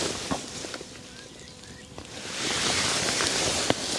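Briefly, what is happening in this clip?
Spells of rustling noise come and go, with a few sharp clicks.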